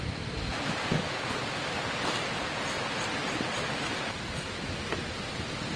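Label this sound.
outdoor ambience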